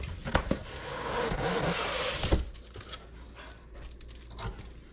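Cardboard box and packaging being handled and rummaged through: a few clicks and knocks, a stretch of rustling from about a second in, ending in a sharp knock, then quieter handling noises.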